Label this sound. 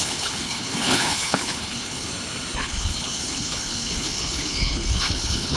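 broom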